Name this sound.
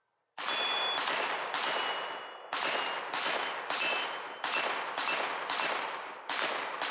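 gunshots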